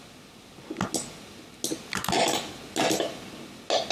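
Computer mouse and keyboard clicks: a fairly quiet, irregular series of sharp clicks, some single and some in quick clusters, starting about a second in.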